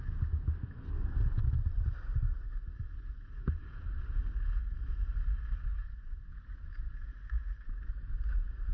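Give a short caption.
Wind buffeting a skier's camera microphone as a steady low rumble, over the hiss of skis running on groomed snow, with a knock now and then.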